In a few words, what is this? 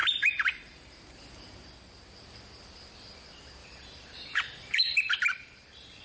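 bulbul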